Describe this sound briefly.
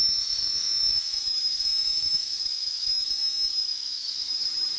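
Small T-Rex RC helicopter's motor and rotor.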